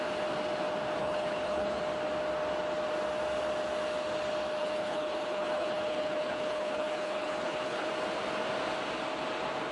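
Bombardier DHC-8-315Q (Dash 8-300) twin turboprop at take-off power, lifting off and climbing away: its Pratt & Whitney Canada PW123-series engines and propellers give a steady rushing noise with one held tone, easing slightly near the end.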